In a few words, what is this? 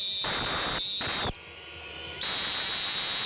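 crowd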